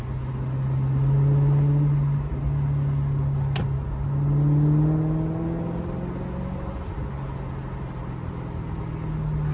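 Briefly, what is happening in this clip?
Maserati GranTurismo's V8 engine running under way, its note rising and falling with the throttle.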